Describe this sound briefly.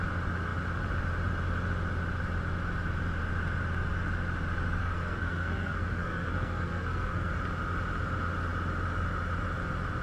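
Robin DR400 light aircraft's piston engine and propeller droning steadily in flight, heard from inside the cockpit as a constant low hum with a higher buzz over it.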